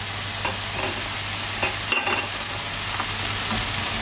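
Mushrooms, red pepper and olives sizzling steadily as they sauté in a frying pan, with a few light clicks of utensils against the pans about one and two seconds in.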